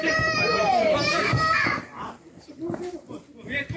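A child's high-pitched voice calls out outdoors for about two seconds, with one sharp thump about one and a half seconds in, then fainter voices further off.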